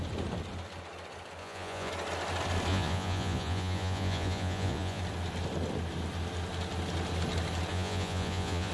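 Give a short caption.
Kubota R1-551 combine harvester's diesel engine running steadily under load while the machine cuts rice, a continuous low drone with a fast even throb.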